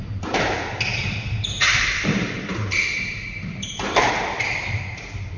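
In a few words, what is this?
squash rally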